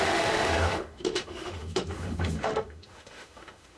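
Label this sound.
sewing machine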